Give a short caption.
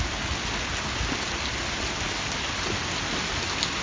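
Steady rain falling during a thunderstorm.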